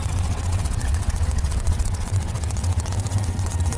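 Top Dragster race car engines idling at the starting line: a steady low drone with fine, rapid, even ticking on top.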